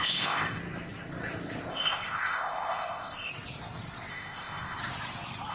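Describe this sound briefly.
Short, high-pitched animal chirps and squeaks.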